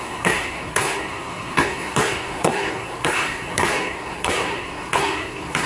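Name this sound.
knife chopping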